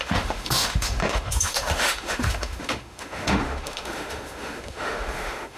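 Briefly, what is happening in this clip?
Close handling noise.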